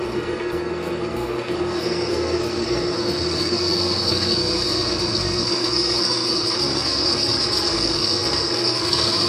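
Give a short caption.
Drill press running, its twist bit cutting a pilot hole through a metal flat bar, with a steady motor hum.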